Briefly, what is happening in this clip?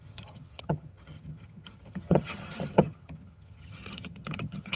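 Hand wire strippers cutting and stripping insulation from wire leads: irregular sharp clicks and snaps, with the small rustle of the wires being handled.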